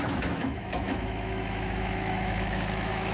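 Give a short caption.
Skid steer's diesel engine running steadily, with repeated crunches and bangs as its grapple tears into an old camper's metal siding and frame.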